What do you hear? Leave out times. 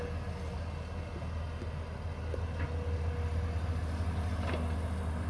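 Caterpillar 320 GC excavator's diesel engine running steadily.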